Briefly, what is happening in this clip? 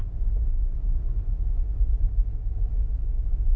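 Car being driven at steady speed, heard from inside the cabin: a continuous low rumble of road and engine noise with a faint steady hum and a few light ticks.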